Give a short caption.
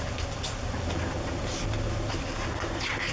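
Pages of a large album photo book being turned by hand.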